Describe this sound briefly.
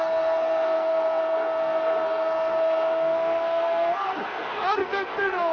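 Football commentator's goal call for a left-footed goal. A falling shout.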